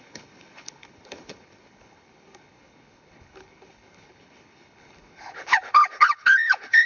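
Cow elk call blown in a quick run of short, high mews and chirps, about four a second, some held briefly before dropping in pitch, starting near the end. Before it, a few faint clicks and rustles in the brush.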